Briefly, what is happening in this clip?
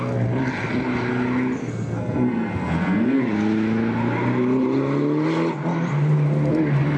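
Mitsubishi Lancer Evo V's turbocharged four-cylinder engine revving up and falling back over and over as it is driven hard through tight turns.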